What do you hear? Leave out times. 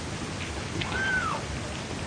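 Norwegian Forest Cat kitten mewing.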